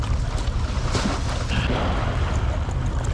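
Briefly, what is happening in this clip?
Wind buffeting the microphone in a steady low rumble, with waves washing and splashing against the granite jetty rocks.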